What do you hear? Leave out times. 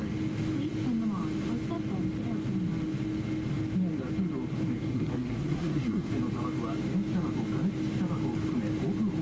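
Cabin noise of a Boeing 777-200 taxiing: a steady drone from the jet engines at taxi power with a constant hum. Indistinct passenger chatter runs underneath.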